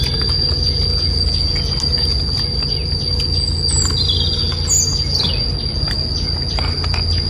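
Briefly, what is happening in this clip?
Garden background: birds chirping now and then over a steady high-pitched insect whine and a low rumble, with a few faint clicks.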